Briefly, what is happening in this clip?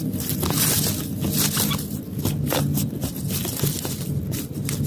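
A knife cutting and prying young resinous polypore (Ischnoderma resinosum) caps off a bark-covered log, making irregular crunching and tearing scrapes.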